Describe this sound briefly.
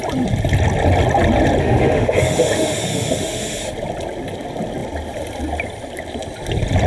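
Scuba regulator breathing heard underwater.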